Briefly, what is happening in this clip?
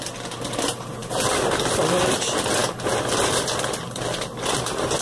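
Rustling and crinkling as craft supplies are rummaged through by hand.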